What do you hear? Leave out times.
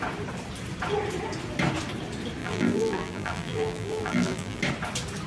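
Meltwater from thawing snow dripping: about half a dozen single drops falling at irregular intervals.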